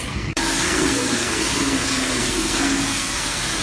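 Food frying in a pan on a gas stove: a steady sizzle that starts about half a second in.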